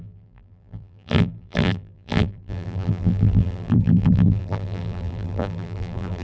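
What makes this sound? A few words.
cordless drill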